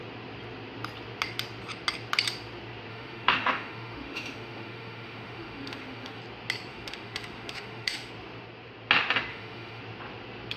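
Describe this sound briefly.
Hand mixing a coarse ground-chickpea falafel mixture in a bowl.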